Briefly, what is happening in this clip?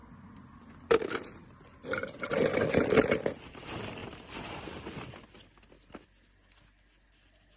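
Hands handling plastic toys.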